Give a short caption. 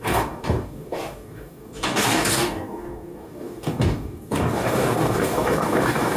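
A few separate knocks and clatters of kitchen handling.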